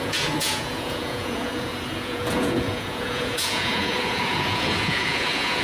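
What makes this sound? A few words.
machine shop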